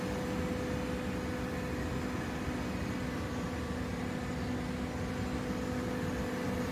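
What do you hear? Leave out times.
Automatic hydraulic baler running: a steady machine hum from its motor and hydraulic pump, with a low held tone and a stronger one above it, and no strokes or knocks.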